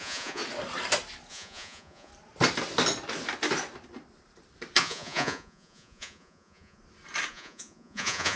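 Hand tools clattering and knocking together in several short bursts as someone rummages through them for a thread tap.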